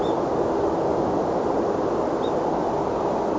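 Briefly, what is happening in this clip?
Steady, distant noise of the Airbus A330-200's twin jet engines running at take-off power.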